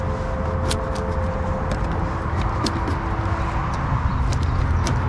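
Hive tool scraping and clicking against the wooden top bars and wax of beehive frames, several short sharp ticks over a steady low rumble and a faint steady hum.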